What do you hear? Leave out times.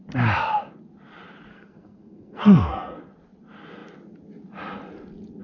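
A skier breathing hard.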